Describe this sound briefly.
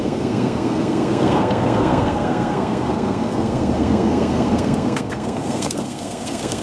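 Steady road and engine noise heard inside a car driving on a rain-wet road.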